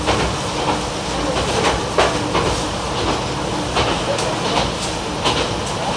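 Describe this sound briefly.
Running noise inside a YR-880 light diesel railcar at speed: the engine's steady drone and hum.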